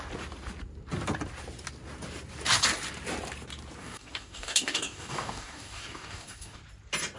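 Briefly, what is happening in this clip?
Zippers being pulled and nylon carry bags handled, with rustling, scraping and bumps.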